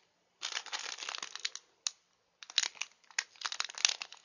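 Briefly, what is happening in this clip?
Clear plastic packaging bag being handled and crinkled.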